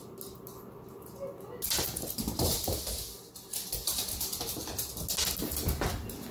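A small dog's claws ticking on a hard wood-look floor as it walks and trots, with a quick patter of light taps. From about one and a half seconds in, louder shuffling and rubbing noise joins in as the phone follows the dog.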